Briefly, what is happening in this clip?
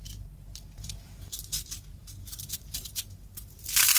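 Glitter-coated clay being squeezed and torn apart by hand: dense cracking and crunching.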